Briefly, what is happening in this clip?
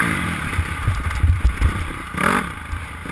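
2008 Honda CRF250R's single-cylinder four-stroke engine ridden hard on a dirt motocross track, its revs climbing and falling again and again as the rider shifts and rolls off.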